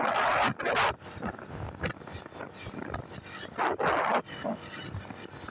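Wind buffeting the microphone of a moving vehicle, coming in irregular loud gusts over a steady lower road-and-engine noise.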